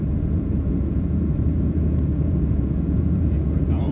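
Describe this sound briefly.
Jet airliner takeoff heard from inside the cabin of a Southwest Airlines Boeing 737: a loud, steady rumble of the engines at takeoff power during the runway roll and lift-off.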